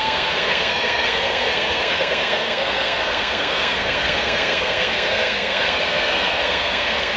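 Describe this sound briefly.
Indian express passenger train running, a steady noise of wheels on rail and coach rumble.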